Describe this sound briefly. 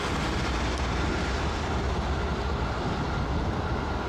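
Boeing KC-135R's four CFM F108 turbofan engines at taxi power.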